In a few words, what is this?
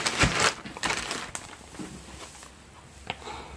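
plastic packaging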